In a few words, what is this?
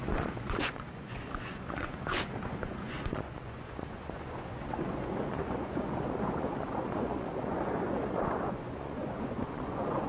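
shovel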